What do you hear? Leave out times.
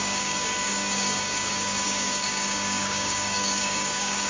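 Hoisting machinery running steadily, a constant motor hum with a high whine over a hiss, as the pulley block travels along its cables.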